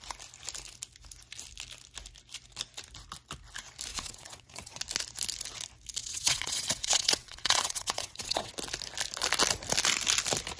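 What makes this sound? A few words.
plastic wrapper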